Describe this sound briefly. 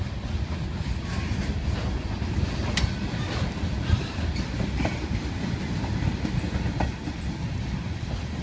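Freight train cars rolling past at close range: a steady heavy rumble of steel wheels on the rails, with scattered clicks and clanks as the wheels and couplers pass.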